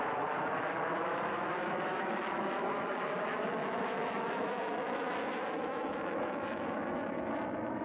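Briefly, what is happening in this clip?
CF-188 Hornet fighter jet's twin General Electric F404 turbofans running in afterburner, a loud continuous roar as the jet manoeuvres overhead.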